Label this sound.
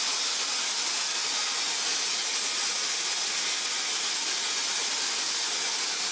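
vacuum cleaner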